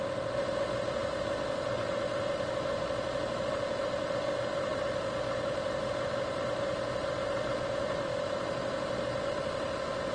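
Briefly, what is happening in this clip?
A steady mechanical hum.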